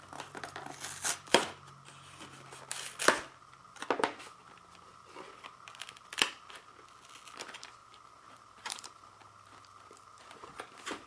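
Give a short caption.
Paperboard Ritz cracker box being opened by hand: the perforated tab pulled and the flaps torn and bent open, giving scattered sharp snaps and short tears of cardboard.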